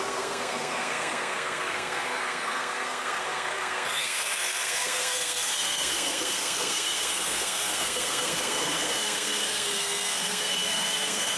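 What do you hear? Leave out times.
Power drywall sander with a vacuum hose attached, running steadily as it sands dried joint compound on sheetrock.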